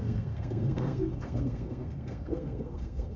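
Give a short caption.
French meat-breed pigeons cooing in low, repeated coos.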